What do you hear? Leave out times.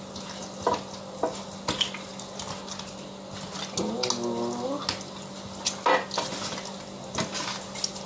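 Hands rubbing seasoning into a whole raw chicken in a stainless steel pan: scattered soft wet slaps and small taps against the pan.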